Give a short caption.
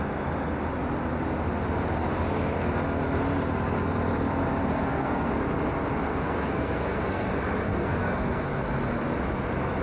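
Engine and road noise of a moving vehicle in city traffic.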